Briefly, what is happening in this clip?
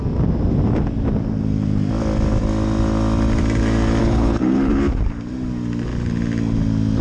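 Dirt bike engine under way, revving up and easing off with the throttle.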